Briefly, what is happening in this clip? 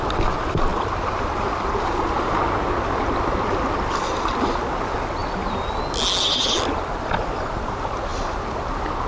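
Steady rush of a rocky stream flowing over a riffle. A couple of sharp knocks.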